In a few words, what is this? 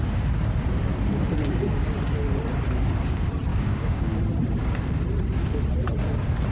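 animal call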